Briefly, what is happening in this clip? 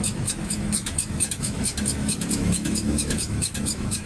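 Hand-pumped hydraulic bottle-jack press working to press a bearing on a motorcycle crankshaft.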